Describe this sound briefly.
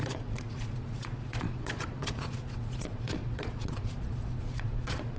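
A deck of tarot cards being shuffled by hand.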